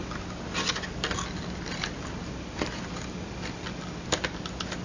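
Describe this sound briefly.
Card stock being handled: light, irregular clicks and rustles as stiff paper is pressed and shifted between the fingers.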